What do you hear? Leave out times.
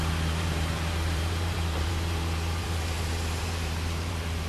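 Lexus LFA Nurburgring Edition's 4.8-litre V10 idling at the exhaust tips: a steady low hum that holds its pitch.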